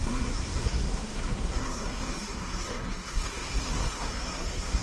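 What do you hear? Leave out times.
Mountain bike being ridden along a dirt trail: tyres rolling over the ground and the bike rattling, with steady wind buffeting the action-camera microphone.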